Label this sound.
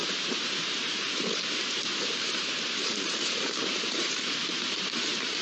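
deer antlers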